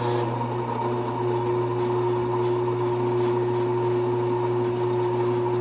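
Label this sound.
drill press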